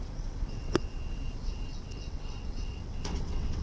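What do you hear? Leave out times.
Heavy truck's diesel engine running with a steady low rumble as the truck manoeuvres slowly.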